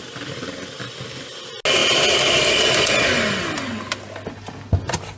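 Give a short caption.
Electric hand mixer whipping powdered whipped-cream mix with cold water in a plastic jug.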